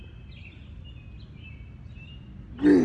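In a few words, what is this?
human grunt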